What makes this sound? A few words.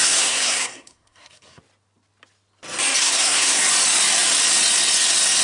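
table saw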